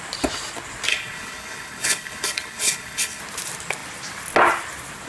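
A thin plastic craft stencil being handled and lifted off a craft mat: a few light clicks and taps, then two louder plastic knocks and rustles near the end.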